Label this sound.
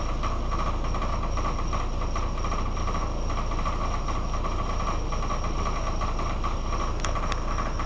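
bus engine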